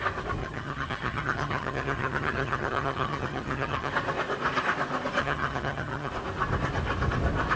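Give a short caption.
NG/G16 Garratt steam locomotive working hard up the grade, its exhaust beating fast and steady and growing louder as the train draws nearer.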